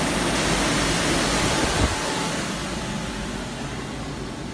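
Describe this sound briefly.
WashTec SoftCare 2 Pro rollover's dryer blowers running as a loud, steady rush of air over the car, heard from inside the car, with a faint steady whine.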